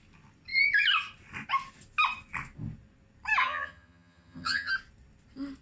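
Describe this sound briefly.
Small long-haired dog yipping and whining in short high-pitched calls, impatient for its food.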